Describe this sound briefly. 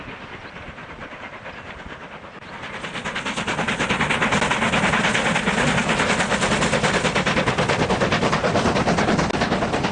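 Steam locomotive hauling a passenger train and working hard, heard at a distance as a steady rushing exhaust.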